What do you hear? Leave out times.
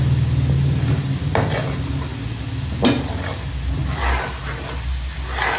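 A metal spatula scraping and tapping irregularly against a wok as coconut curds are stirred in bubbling oil, with a light sizzle underneath.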